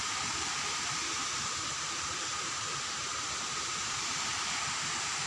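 Steady rush of water flowing through a concrete weir's sluice gates, an even hiss with a faint steady high tone running over it.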